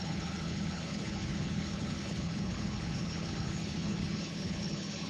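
Robinson R66 turbine helicopter in flight, heard inside the cabin: its Rolls-Royce RR300 turboshaft engine and rotors running steadily as a loud, dense low drone with faint high whine tones above it.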